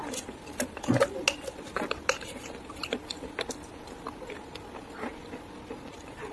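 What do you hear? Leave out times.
A metal spoon clinking and scraping against a drinking glass, mixed with crunchy chewing of a crumbly food.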